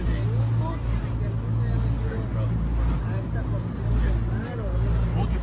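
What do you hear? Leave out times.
Amphibious duck tour boat's engine running steadily under way on the water, a constant low drone, with passengers' voices faintly in the background.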